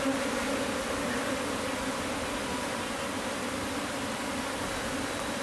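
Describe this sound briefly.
A swarm of honey bees buzzing in a steady hum as the colony flies in and settles on the sack holding their queen.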